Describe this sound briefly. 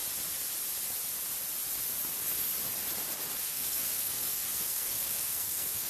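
Plasma cutter at full 50-amp power cutting through 10 mm steel flat bar: a loud, steady hiss of the arc and compressed air.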